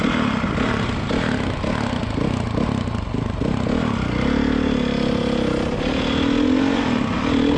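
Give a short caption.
Dirt bike engine revving up and down repeatedly as the rider accelerates, with heavy wind noise on a helmet camera.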